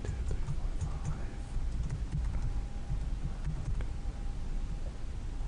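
Typing on a computer keyboard: an irregular run of keystrokes, most of them in the first half and a few more about three and a half seconds in, as an address is keyed into a web form.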